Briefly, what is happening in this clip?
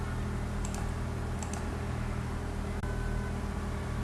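Steady low electrical hum under faint hiss.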